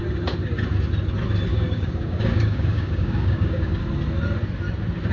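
Street traffic: motor vehicle engines running nearby, a steady low rumble.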